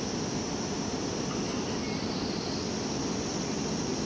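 Steady outdoor ambience: a high, even insect drone over a low rushing noise.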